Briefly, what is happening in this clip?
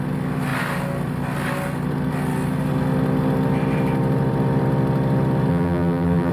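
Hansa C16 wood chipper's engine running steadily at speed.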